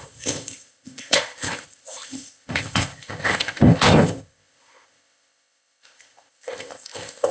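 Footsteps with scattered knocks and thuds, the loudest about two and a half and three and a half seconds in. The sound drops out to dead silence for about two seconds midway, then the knocks resume.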